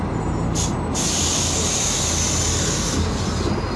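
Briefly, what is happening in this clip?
Scania K250UB city bus with its Scania OC09 diesel engine running, a steady low drone throughout.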